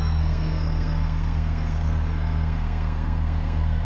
main station, Aix-en-Provence, France - station ambience
morning ambience Aix en Provence main station, announcement, regional train is arriving, drone
(PCM D50, Primo EM172)